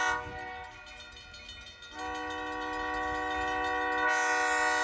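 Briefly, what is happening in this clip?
Diesel locomotive air horn sounding a series of long and short blasts as the train approaches a grade crossing: the standard crossing warning.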